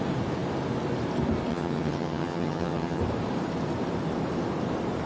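Steady noise inside a vehicle's cab: an even low rumble with hiss, unchanging in level.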